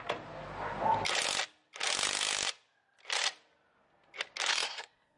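Impact wrench hammering on a car wheel's lug nut in about five short bursts, after a few light clicks.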